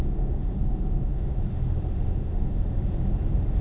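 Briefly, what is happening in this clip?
A car driving at road speed, heard from inside the cabin: a steady low rumble of engine and tyres on the road.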